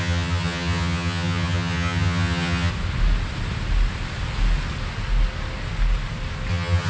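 Added relaxation soundtrack: a steady wash of hiss-like noise that swells and eases slowly, over a deep low rumble that pulses unevenly.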